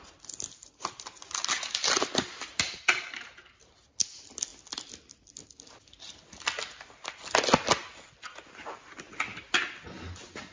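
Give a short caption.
The windings of a microwave oven transformer being pried and pulled out of its steel core: irregular scraping and tearing of the coil and its insulation.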